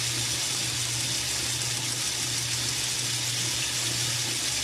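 Atlas metal lathe running steadily, a constant hum with a hiss over it, as it takes a light facing cut on a spinning cast iron engine cylinder casting.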